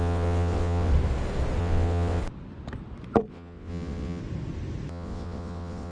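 Wind buffeting the microphone over surf on the shore, cutting off abruptly about two and a half seconds in. A quieter outdoor background follows, with one short sharp sound about a second later.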